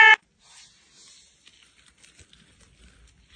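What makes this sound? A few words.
cat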